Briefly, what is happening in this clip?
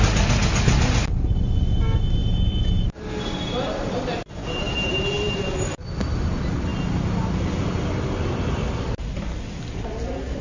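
Busy crowd and traffic noise with many voices and a few short horn toots, broken by sudden changes where short clips are cut together.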